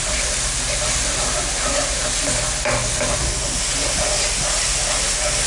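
Tomato paste and spices frying in oil in a non-stick pan, sizzling steadily while a wooden spatula stirs and scrapes through the mixture. A sharp tap about two and a half seconds in, with a smaller one just after.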